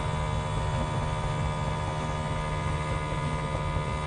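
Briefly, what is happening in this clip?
Small airbrush compressor running with the hiss of an airbrush spraying ink.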